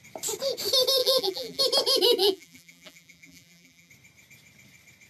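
Children laughing hard in quick repeated ha-ha bursts for about two seconds, then it goes quiet.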